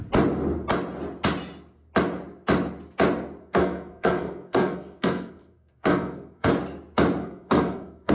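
A hatchet blade striking old vinyl composition (VCT) floor tiles over and over, chipping them loose from the floor: sharp blows about two a second, each fading quickly.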